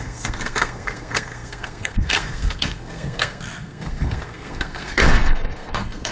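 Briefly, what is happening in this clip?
A door being opened and shut.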